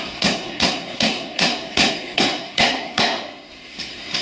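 Hammer driving nails through a metal fitting into a wooden beam: nine quick, even blows about two and a half a second, each with a short ring, stopping after about three seconds, then a couple of faint taps near the end.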